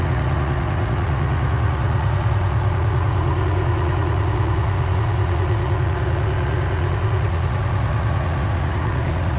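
Detroit Diesel 8V71 two-stroke V8 diesel in a GMC RTS bus idling steadily, shortly after a cold start, heard up close at the open rear engine bay.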